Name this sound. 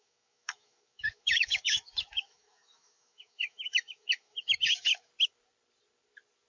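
house finch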